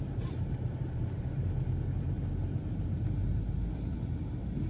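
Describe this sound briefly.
Car cabin noise while driving on a snowy road: a steady low rumble of engine and tyres, with a few faint ticks now and then.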